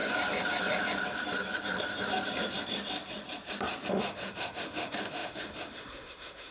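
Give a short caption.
Hand file rasping on a bent metal bar clamped in a bench vise, in rapid back-and-forth strokes.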